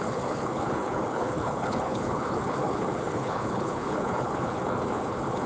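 Steady, even rushing noise of firefighting: a fire engine's pump running while a hose jet plays water onto the burning building.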